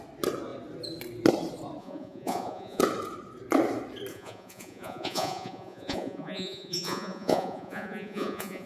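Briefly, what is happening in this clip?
Pickleball paddles striking a plastic ball, with the ball bouncing on a wooden gym floor: many sharp pocks and taps at irregular intervals, over players' voices and chatter echoing in a large hall.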